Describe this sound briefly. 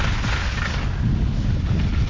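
Wind on the microphone in a steady low rumble.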